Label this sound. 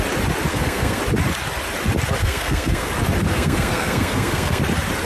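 elk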